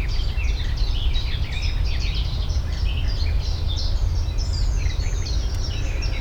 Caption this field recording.
04:30 Berlin, Wuhletal - Wuhleteich, wetland